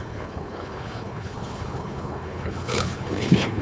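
Poulan Pro riding mower's engine running at a steady idle, with no growl now that the deck belt and blades have been replaced. A short knock and rustle of handling about three seconds in.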